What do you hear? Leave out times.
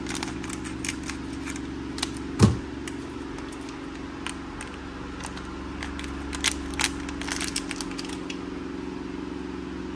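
Gloved hands crinkling and tearing open a foil-wrapped toy surprise.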